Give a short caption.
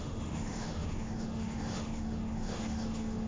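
Onboard sound of an Alexander Dennis Enviro200 single-deck bus on the move: a steady drivetrain drone with road rumble and scattered knocks and rattles from the body.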